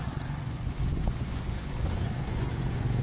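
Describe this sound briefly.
Street traffic heard from a motorbike crawling in congested traffic: a steady, loud, low rumble of small motorbike and tricycle engines.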